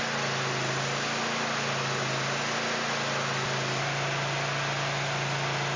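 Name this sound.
mower engine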